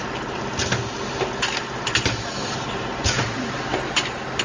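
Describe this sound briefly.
Automatic rotary bottle filling and capping machine running: a steady motor hum under frequent sharp clicks and clacks as bottles and caps move through the star wheel and cap feed.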